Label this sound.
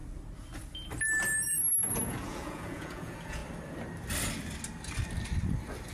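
train door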